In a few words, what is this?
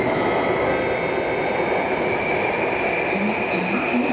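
metro train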